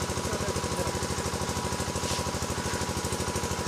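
A steady engine-like drone that pulses rapidly and evenly, about ten beats a second, with a thin steady high tone running over it.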